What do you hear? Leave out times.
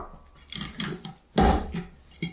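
A kitchen knife chopping through a striped beakfish's head on a cutting board as the head is split in half: irregular heavy thunks and bone cracks, some in quick clusters, with small knocks and clicks of the knife and fish between them.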